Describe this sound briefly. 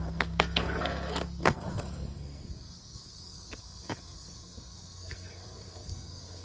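Skateboard on a concrete park: a few sharp clacks of the board.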